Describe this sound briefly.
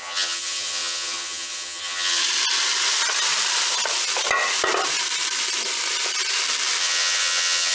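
Frozen peas tipped into a Cookeo multicooker's hot bowl of olive oil and browning onions, sizzling as they hit the oil.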